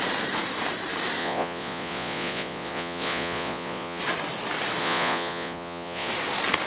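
Soft crunching footsteps in snow, a few slow steps over a steady outdoor hiss.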